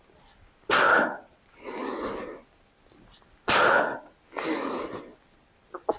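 A man's sharp, forceful exhales, twice, each followed by a softer inhale: breathing hard under the effort of pressing heavy dumbbells up during a set. A couple of faint clicks near the end.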